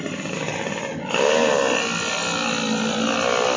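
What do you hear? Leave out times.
Small underbone racing motorcycle's engine revving as the bike pulls away.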